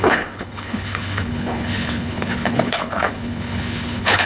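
A few light clicks and knocks of objects handled on a desk, over soft room tone.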